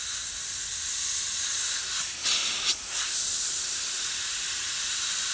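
Gravity-feed airbrush spraying thinned white paint, a steady hiss of air and atomised paint, with a few brief changes in the spray about halfway through.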